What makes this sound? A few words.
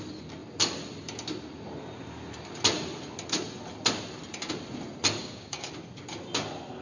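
ratchet gear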